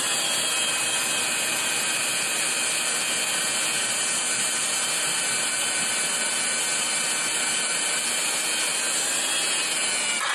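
Milwaukee magnetic-base drill press running, its motor whining steadily as a small twist bit cuts into a steel bar. A sharp crack about ten seconds in.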